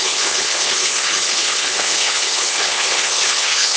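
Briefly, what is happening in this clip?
LMS Jubilee class steam locomotive 45699 starting away with its cylinder drain cocks open, giving a loud steady hiss of steam.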